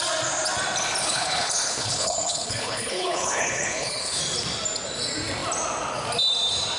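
Indoor basketball play on a hardwood court: sneakers squeaking in many short high chirps, the ball bouncing, and players calling out, all with the echo of a large hall.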